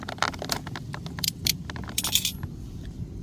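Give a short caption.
Clear plastic blister packaging crinkling and crackling as it is handled and cut with a snap-off utility knife, giving many sharp irregular clicks.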